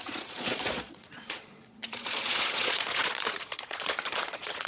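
Plastic bags of sweets, among them a bag of hard candy, crinkling and rustling as they are handled. It comes in two spells with a short lull about one and a half seconds in.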